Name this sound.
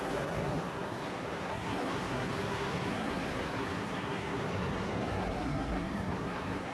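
ambient noise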